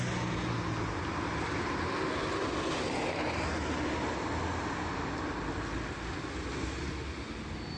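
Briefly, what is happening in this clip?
Street traffic with a tram approaching.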